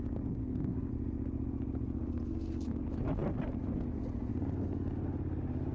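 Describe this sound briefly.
A large adventure motorcycle's twin-cylinder engine runs steadily at low speed on a dirt track. Scattered short knocks and clicks sound over it.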